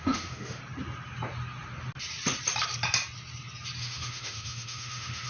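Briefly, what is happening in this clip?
A rag rubbing and wiping a small engine part clean.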